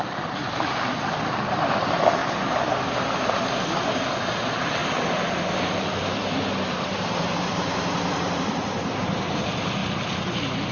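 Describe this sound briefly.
Cars and pickup trucks passing on a wet, partly flooded road, their tyres hissing and swishing through standing water.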